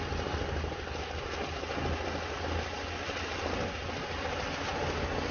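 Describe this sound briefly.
Bulldozer's diesel engine running steadily with a deep drone as it pushes soil.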